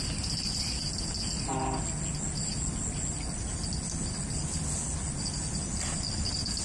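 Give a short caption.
A steady high-pitched chorus of insects.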